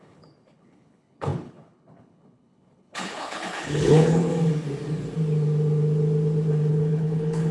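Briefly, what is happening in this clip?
A few faint clicks.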